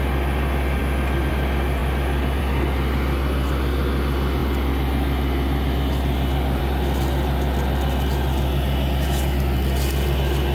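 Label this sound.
drilling rig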